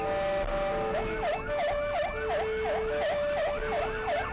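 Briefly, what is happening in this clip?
Fire engine sirens heard loud from inside the cab.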